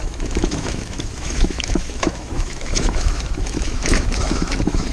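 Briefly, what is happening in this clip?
Mountain bike clattering and rattling over a bumpy dirt trail, a steady run of irregular knocks and rattles, with low wind rumble on the microphone.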